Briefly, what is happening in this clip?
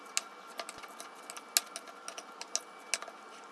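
A metal spoon clinking and scraping against a ceramic bowl in quick, irregular clicks while a rice bowl is mixed.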